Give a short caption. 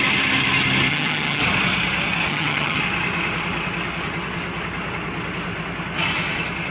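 A bus engine running steadily.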